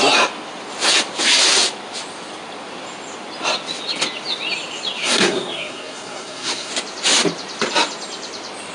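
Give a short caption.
A karateka performing a kata.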